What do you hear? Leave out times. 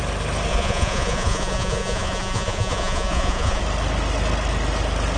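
John Deere 4020 tractor's six-cylinder diesel engine idling steadily.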